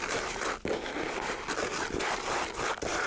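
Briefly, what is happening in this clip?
Hands stirring and working coarse groundbait, freshly wetted with water, with its large grains, corn and wheat scraping together in a run of irregular short strokes.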